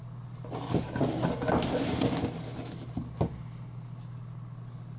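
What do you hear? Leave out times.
A paper seed packet being torn open and a small inner seed envelope crinkled and unfolded by hand, in scattered bursts of tearing and rustling.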